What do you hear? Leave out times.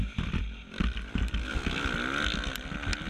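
Suzuki motocross bike's engine heard up close while racing, its revs rising and falling again and again as the throttle opens and shuts over the track.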